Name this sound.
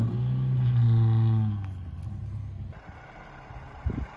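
SUV engine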